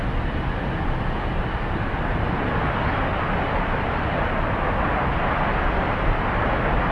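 Steady jet aircraft noise: an even rushing sound with no distinct tones or breaks.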